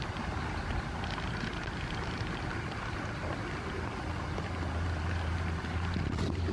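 Outdoor river sound around a small wooden boat: wind and water noise over a steady low rumble that strengthens in the second half. A few light clicks come from handling the net, then a cluster of wooden knocks about six seconds in as the oar is taken up against the hull.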